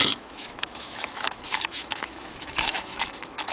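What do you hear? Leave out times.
Antique Singer 28K hand-crank sewing machine being handled, making metallic clicks and rattles.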